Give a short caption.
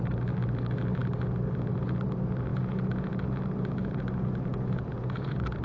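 A truck's diesel engine running steadily with tyre and road noise, heard from inside the cab while driving.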